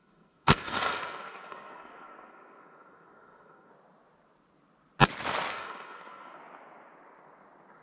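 .45 Colt single-action revolver fired twice, slow aimed shots about four and a half seconds apart. Each sharp report is followed by a long echo that dies away over a few seconds.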